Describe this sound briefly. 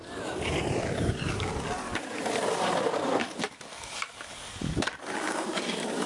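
Skateboard wheels rolling on concrete and asphalt, broken by sharp clacks of the board popping and landing, over several abrupt cuts.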